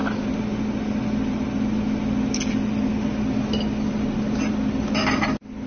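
Steady low hum of room background, with a couple of light clinks from a mixing bowl. The sound cuts out abruptly near the end.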